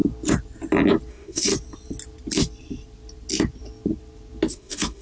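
Light, sharp clicks and ticks of small repair tools working on a phone's internals, about ten at uneven intervals, as the graphite heat-spreading film is peeled away.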